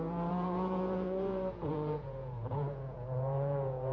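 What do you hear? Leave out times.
Group B rally car engine running hard at high revs on the stage, its pitch holding steady with brief dips a few times.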